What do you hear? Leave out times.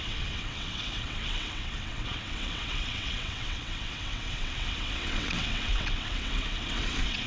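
Kawasaki KFX400 ATV's single-cylinder engine running steadily as the quad rides along a dirt trail.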